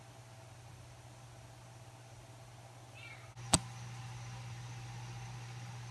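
A low steady hum with one sharp click a little past halfway, after which the hum is slightly louder. Just before the click come a few faint, high, gliding calls.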